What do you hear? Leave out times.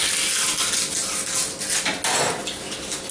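Abrasive paper rasping in short strokes inside a copper pipe fitting.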